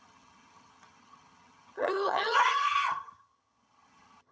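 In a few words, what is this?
kitchen sounds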